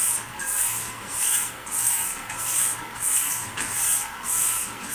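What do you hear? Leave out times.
A Henckels stainless straight razor being stropped on a hanging strop.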